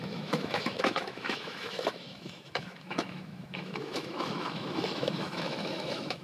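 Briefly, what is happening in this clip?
Skateboards rolling over concrete, the wheels giving a steady rough rumble, broken by a dozen or so sharp clacks of boards hitting the ground.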